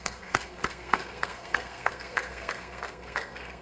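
A seated audience applauding: a light scattering of distinct hand claps that thins out and fades near the end.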